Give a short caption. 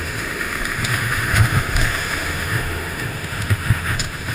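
Skis sliding and carving on firm groomed corduroy snow: a steady hiss, with a low wind rumble on the microphone.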